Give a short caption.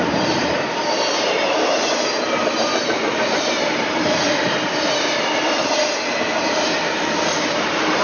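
Double-stack container well cars of a freight train rolling past at speed. A steady rolling roar is broken by regular clickety-clack as the wheels pass over rail joints.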